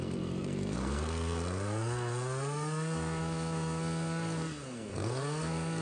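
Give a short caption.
Oshima 226 brush cutter's 26cc two-stroke engine being test-started.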